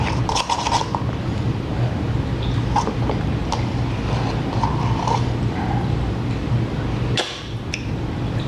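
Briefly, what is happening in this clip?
A toddler eating with a plastic spoon from a plastic cup.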